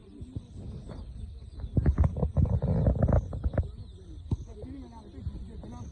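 Distant voices of players calling across an outdoor football pitch, over a steady high-pitched insect drone with chirps repeating about twice a second. About two to four seconds in, a louder stretch of rumble and sharp knocks.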